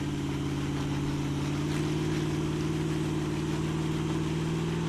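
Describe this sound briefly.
A four-wheel drive's engine running steadily.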